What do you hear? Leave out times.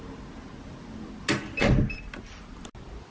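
An insulated foil bag crinkling and rustling as it is handled.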